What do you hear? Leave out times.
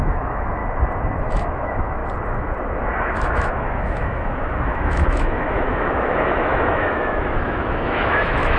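Airbus A340-300 airliner's four CFM56 jet engines on landing approach.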